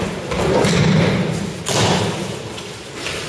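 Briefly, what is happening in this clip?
Breakfalls on tatami mats.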